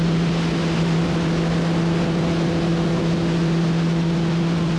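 Steady mechanical drone: a constant low hum over an even rushing noise, with no change in pitch or level.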